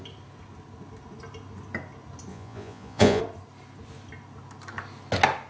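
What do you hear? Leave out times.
Glassware being handled at a steel sink: a few separate clinks and knocks as a glass and a small dropper vial are picked up and set down.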